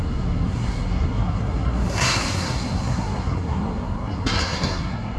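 Busy street ambience with a steady low rumble. A loud burst of hiss comes about two seconds in, and a sharp click with a shorter hiss about four seconds in.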